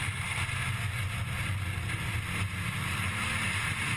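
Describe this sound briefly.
1987 Audi 4000S race car engine under hard driving on a track, its note falling and climbing several times as the car brakes for corners and accelerates out, under a steady loud rush of wind noise.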